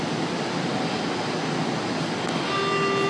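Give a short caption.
São Paulo Metro train standing at the platform with its doors open, its motors and equipment humming steadily.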